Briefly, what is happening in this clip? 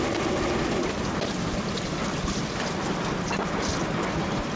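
Stovetop cooking sounds: metal tongs clicking and scraping against a wok as shrimp are turned, with scattered sharp knocks over a steady hum.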